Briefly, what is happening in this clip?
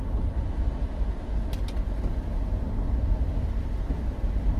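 Mercury Grand Marquis heard from inside the cabin while driving on a wet road: a steady low rumble of engine and road noise, with scattered faint clicks.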